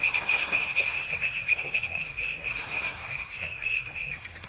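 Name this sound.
birds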